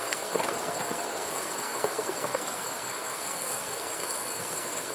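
Steady high chirring of night insects, with a few faint sharp pops of distant fireworks about a half to two and a half seconds in.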